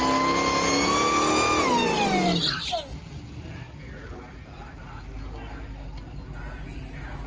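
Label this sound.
race car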